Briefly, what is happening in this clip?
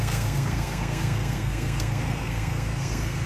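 A motor running steadily with a low hum.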